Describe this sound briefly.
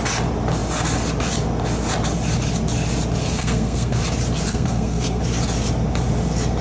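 Paintbrush scrubbing and dabbing paint onto a stretched canvas: a rapid, irregular scratchy rubbing over a low steady hum.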